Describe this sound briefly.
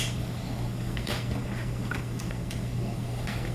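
Bench handling noises.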